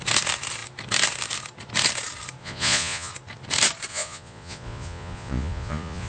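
Cordless impact wrench zipping out the lug bolts of a BMW E90's front wheel: five short rattling bursts about a second apart, each ending in a thin high whine as the bolt spins free. Softer knocks follow near the end as the wheel is pulled off the hub.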